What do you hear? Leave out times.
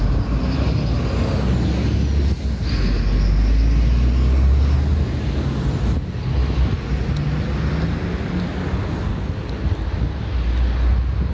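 Street traffic passing close by, with a truck going past.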